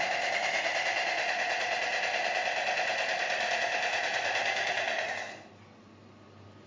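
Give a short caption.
White stork clattering its bill.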